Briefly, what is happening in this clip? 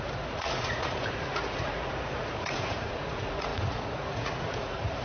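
Badminton rackets striking a shuttlecock in a rally.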